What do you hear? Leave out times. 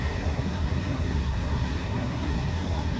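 Steady low mechanical rumble with a faint whine from a turning kiddie ride's drive machinery, holding even throughout.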